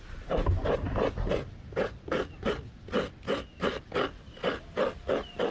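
Coconut being grated by hand: steady scraping strokes, about three a second.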